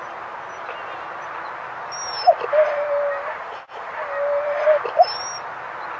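Siberian husky whining: two short, thin whines about two and a half seconds apart, over a steady low hiss.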